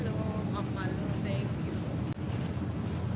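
Passenger ferry's engines running with a steady, loud low rumble, heard from an open deck with wind on the microphone. Voices are faintly heard over it.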